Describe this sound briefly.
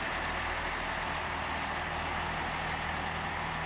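Class 158 diesel multiple unit's underfloor diesel engines running steadily with a low, even drone.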